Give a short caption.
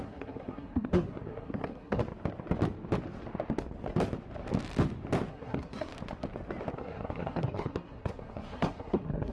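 A dense fireworks barrage.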